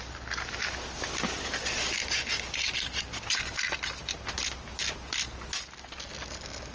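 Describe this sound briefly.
Sharp scratching clicks from a match being struck against a matchbox, several strokes in a row.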